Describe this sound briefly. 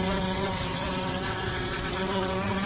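Wasp buzzing in flight.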